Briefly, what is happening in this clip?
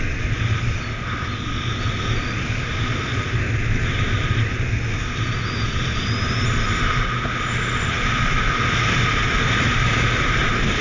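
Wind rushing and buffeting on an action camera's microphone, with skis scraping and carving over groomed snow on a fast downhill run.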